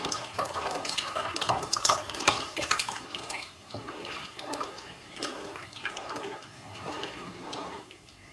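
Thick cornmeal slurry pouring from a plastic measuring jug into a pot of boiling water, splashing and bubbling as a wooden spoon stirs it in; the pour thins out near the end.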